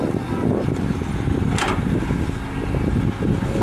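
Heavy diesel engines of a Cat 320D excavator and a dump truck running steadily, with one sharp knock a little under two seconds in.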